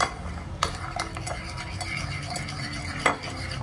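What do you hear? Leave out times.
A metal spoon stirring egg-and-tapioca crepioca batter in a ceramic bowl: steady wet scraping, with several sharper clinks of the spoon against the bowl.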